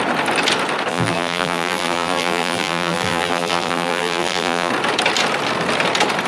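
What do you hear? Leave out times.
Machinery in a roof-tile factory clattering steadily, a dense stream of irregular clicks and ticks.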